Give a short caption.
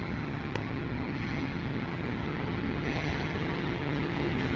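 A freight train hauled by two diesel locomotives passing close by: the locomotives' engines running as they come up and go past.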